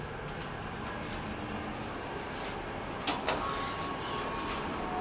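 Steady low hum of an underground metro station. About three seconds in come two sharp clicks, then a steady high tone that holds, and a second, lower tone joins near the end.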